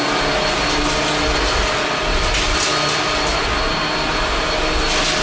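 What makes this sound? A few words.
vacuum cleaner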